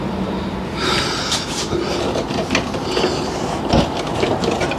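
Light clicks and scraping of bolts and a metal bracket being worked by hand up under a Jeep Wrangler TJ's front end, with one sharp knock about four seconds in, the loudest sound. Breathing between the clicks.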